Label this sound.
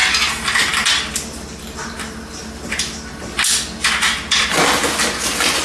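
cordless drill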